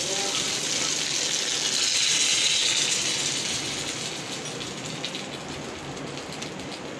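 A tarka of dried red chillies and cumin seeds, fried dark brown, sizzling as it is poured onto yogurt-and-gram-flour kadhi. The hiss swells about one and a half to two and a half seconds in, then dies away.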